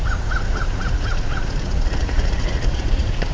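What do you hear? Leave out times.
Outdoor birds calling over a steady low background rumble.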